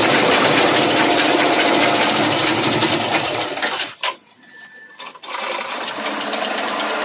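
Household sewing machines stitching at speed, a fast, dense rattle of needle and mechanism. It stops abruptly a little past halfway, falls nearly silent for about a second, then starts up again more quietly.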